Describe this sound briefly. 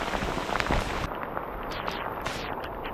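Heavy rain falling steadily.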